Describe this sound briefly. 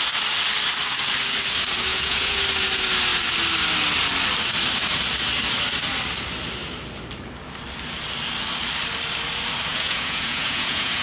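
Kato N-scale E233 model train running along its track: a steady hissing rush of wheels on rail with a faint motor whine.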